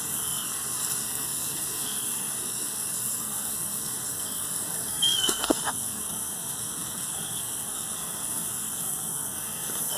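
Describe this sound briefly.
Steady background hiss.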